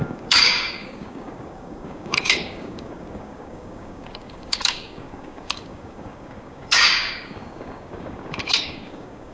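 A series of sharp cracks, about seven at irregular intervals, each with a short ringing tail.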